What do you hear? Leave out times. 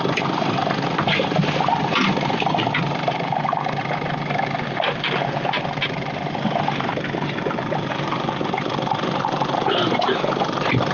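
Boat motor running steadily at trolling speed, with wind and water noise and scattered sharp clicks and knocks.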